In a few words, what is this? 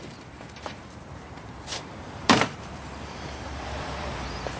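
car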